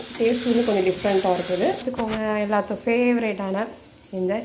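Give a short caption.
Chopped carrots and green beans sizzling as they are stirred with a metal slotted spatula in a stainless steel saucepan.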